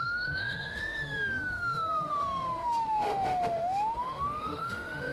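Fire truck siren wailing: a slow rise in pitch, a long fall, then a rise again near the end.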